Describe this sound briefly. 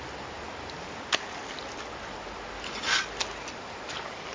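Running stream water, a steady rushing, with scattered small splashes and knocks.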